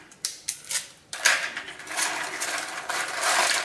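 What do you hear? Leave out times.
Crisp deep-fried rice-and-gram-flour ribbon pakkavada strips crackling and snapping as hands break them into pieces and stir them on a plate.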